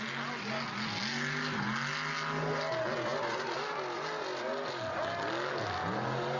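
Mega mud truck engine revving hard, its pitch surging up and down about twice a second as the throttle is worked.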